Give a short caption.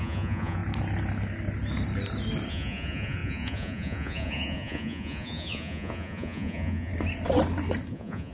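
Insects droning steadily in a high-pitched chorus.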